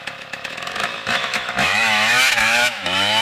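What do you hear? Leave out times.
Enduro motorcycle engine running steadily at idle.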